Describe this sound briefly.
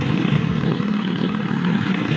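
Pulling garden tractor's engine running steadily, getting slowly louder as the tractor drags the weight sled down the track.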